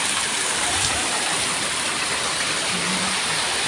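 Small forest waterfall and its stream: water rushing steadily over rocks.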